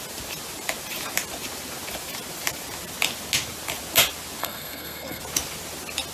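Small screwdriver driving tiny screws into the plastic motor housing of a model locomotive bogie: faint, scattered clicks and ticks, the loudest about four seconds in.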